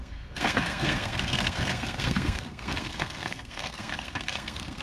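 Clear plastic garbage bags rustling and crinkling as they are pushed aside and handled, a dense crackle that starts about half a second in.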